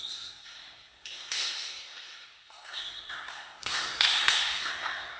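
Table tennis rally: the ball struck back and forth with bats and bouncing on the table, a string of sharp pings a third to half a second apart, louder in the second half.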